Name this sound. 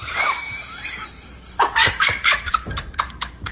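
human voice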